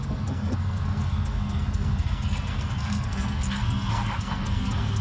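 Two dogs playing and running on grass: quick scuffling steps and light rhythmic thuds over a steady low rumble.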